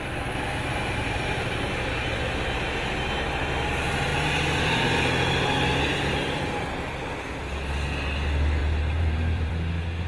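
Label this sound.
logging truck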